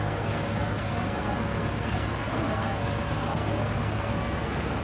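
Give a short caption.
Fire trucks' diesel engines running steadily at the fireground, a continuous drone with no change in pitch.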